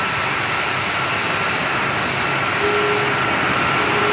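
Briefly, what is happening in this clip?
Boeing KC-135 Stratotanker's four CFM F108 turbofan engines running as the tanker taxis past close by, a steady jet rush with a faint whine.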